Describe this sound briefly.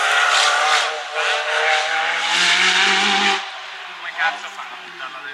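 Ferrari 488 Challenge Evo race car's twin-turbo V8 at racing speed, revs repeatedly climbing and dropping through gear changes and braking for chicanes.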